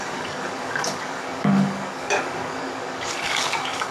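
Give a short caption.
Steel ladle clinking and scraping against a metal pan while a thin coconut curry is stirred.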